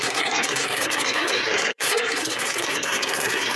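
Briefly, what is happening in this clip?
Walk-behind stump grinder's small single-cylinder petrol engine running steadily at high speed while its 14-inch cutting wheel grinds into a tree stump.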